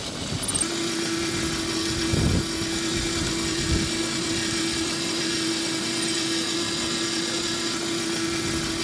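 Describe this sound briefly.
Electric motor of a battery-powered ride-on toy Mercedes-Benz car running with a steady whine, its plastic wheels rolling on concrete with a rushing noise.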